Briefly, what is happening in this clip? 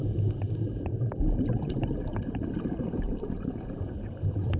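Scuba regulator heard underwater.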